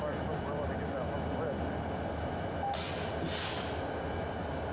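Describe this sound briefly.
Diesel switch locomotive running at a steady idle.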